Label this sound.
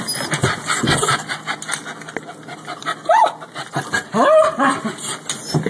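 dog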